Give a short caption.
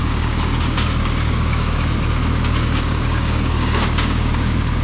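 Tractor engine running steadily under load while it pulls a McCormick Deering grain binder.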